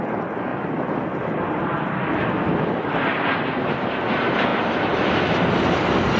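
Boeing 737-800's CFM56-7B jet engines on landing approach: a steady rushing roar that grows louder as the airliner comes overhead, with a faint high whine in the latter half.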